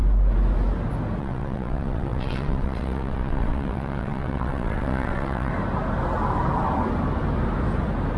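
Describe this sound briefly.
City street traffic: a steady hum of passing cars.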